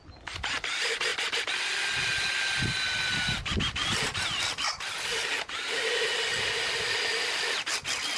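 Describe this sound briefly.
Cordless drill boring holes through square steel tubing with a twist bit: a steady motor whine over the grind of the bit cutting metal. It comes in several long runs broken by short pauses.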